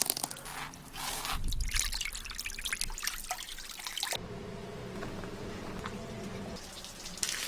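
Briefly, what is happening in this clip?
Water splashing, dripping and trickling, broken up by short knocks.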